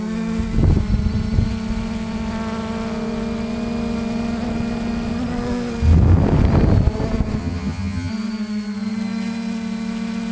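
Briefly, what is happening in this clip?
Camera drone's electric motors and propellers humming steadily in flight, recorded on board.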